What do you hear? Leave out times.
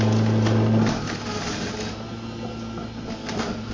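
Breville centrifugal juicer running with a steady motor hum.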